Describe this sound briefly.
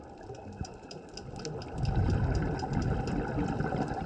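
Scuba regulator breathing heard underwater.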